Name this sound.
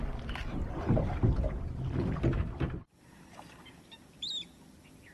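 boat engine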